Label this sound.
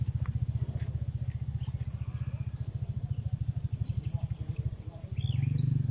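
rooster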